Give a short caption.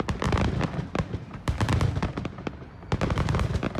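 Aerial fireworks finale.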